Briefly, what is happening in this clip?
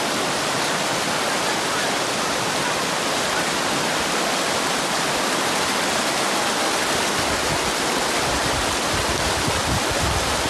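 Steady rushing of a mountain stream, an even hiss of flowing water.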